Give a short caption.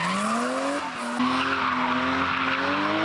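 BMW E36 M3 drifting through a hairpin: the engine revs hard.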